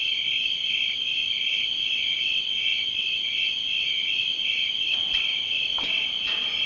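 Crickets chirping at night: a steady high trill with a pulsing chirp about three times a second. A few faint clicks come in the last couple of seconds.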